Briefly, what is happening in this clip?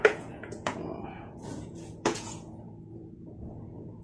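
Hands scooping a sticky ground-meat mixture from a steel bowl and packing it into a food processor's clear bowl: irregular soft wet slaps and light taps against the bowls.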